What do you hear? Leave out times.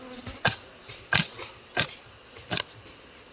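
Hand hoe blade chopping into loose, dry soil.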